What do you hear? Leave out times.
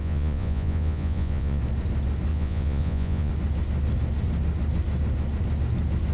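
Sound-design soundtrack made of a steady low rumbling drone under faint high tones.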